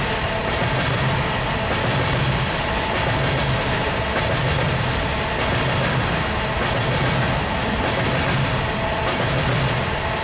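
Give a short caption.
Empty coal hopper cars of a BNSF unit coal train rolling past.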